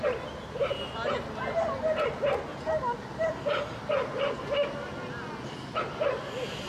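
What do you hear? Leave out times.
A dog whining and yipping over and over in short cries, over a murmur of voices.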